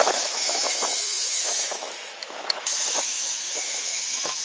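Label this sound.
circular saw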